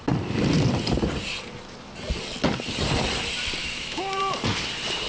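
BMX bike riding a dirt jump: tyres rolling over the wooden ramp and dirt, with a sharp knock about two and a half seconds in.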